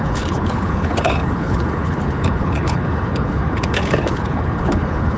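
Steady hum inside a parked car, with scattered small clicks and rustles of a paper receipt and small items being handled.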